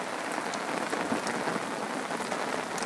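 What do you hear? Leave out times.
Heavy rain pouring onto a lake's surface and the muddy bank, a steady hiss of drops.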